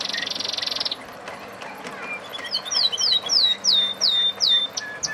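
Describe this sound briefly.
Songbirds singing: phrases of quick, high, falling notes and a fast rattling trill.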